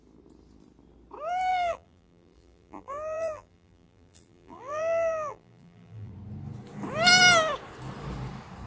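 Young orange-and-white kitten meowing four times, each call rising and then falling in pitch, the last one the loudest.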